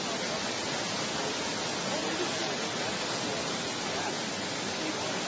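Whitewater rapids rushing steadily, a loud, even wash of water noise.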